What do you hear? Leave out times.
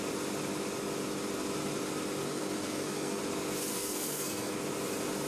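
20 W Raycus fiber laser marking machine running while it engraves stainless steel.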